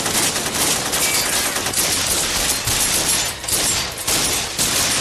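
Heavy, continuous gunfire: many shots from several guns overlapping with no pause.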